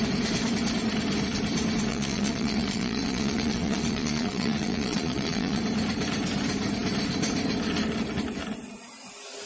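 Wheels rolling over a hard tiled floor, a steady rumble that fades out about eight seconds in as the rolling stops.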